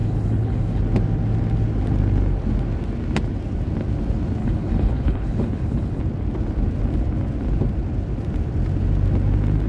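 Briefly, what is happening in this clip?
Road noise heard inside a moving car's cabin: a steady low rumble of engine and tyres on a wet road, with a few faint clicks here and there.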